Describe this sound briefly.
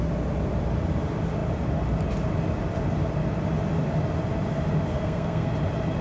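Steady rush of rain falling on pool water over a low hum.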